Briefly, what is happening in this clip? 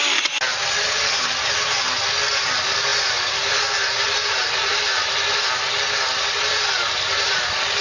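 Angle grinder with a disc grinding the wooden block, its motor tone dipping and recovering again and again as it is pressed into the wood.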